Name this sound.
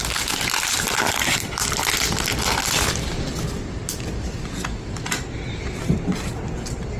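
foil wrapper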